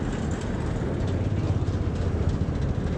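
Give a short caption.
Steady traffic noise from a moving car: a low road and engine rumble, with heavy lorries driving close alongside.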